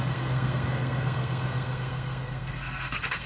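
Hongqi V12 engine idling: a steady low hum that fades slightly, running smoothly enough at idle that a coin stands upright on it.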